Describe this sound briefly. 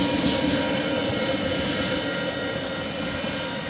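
Tail end of a TasRail freight train, its wagons rumbling over the track as they roll away from the level crossing, the sound slowly fading.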